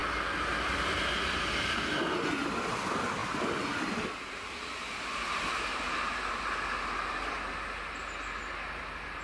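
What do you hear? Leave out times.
Red diesel regional train passing the level crossing.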